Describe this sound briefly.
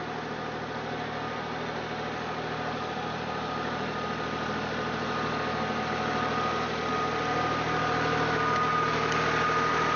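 Kubota L3901 compact tractor's three-cylinder diesel engine running as the tractor drives closer, with a steady tone that grows steadily louder.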